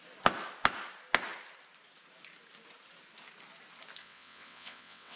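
Three sharp hand claps about half a second apart, ringing briefly under a rock overhang, followed by light water drops dripping and pattering.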